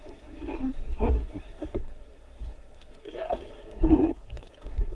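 Muffled water noise picked up underwater, with scattered sharp clicks and knocks as a speared red mullet is worked along a speargun shaft by hand.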